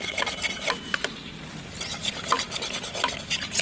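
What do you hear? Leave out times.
A knife cutting and scraping green bamboo: scattered cuts and knocks.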